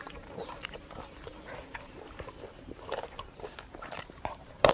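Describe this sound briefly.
A person chewing food close to a clip-on microphone: soft, wet mouth clicks and small crunches.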